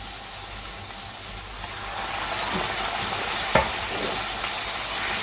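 Onion-tomato masala frying and being stirred in a non-stick pan with a wooden spatula. The sizzle grows louder about two seconds in as hot water is poured in, with a sharp knock near four seconds in.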